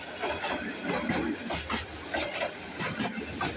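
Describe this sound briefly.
Passenger train coaches running along the track: irregular sharp wheel knocks and clatter over a low rumble.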